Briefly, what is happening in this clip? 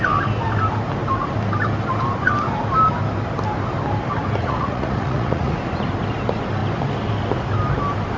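Steady rumble of heavy road traffic.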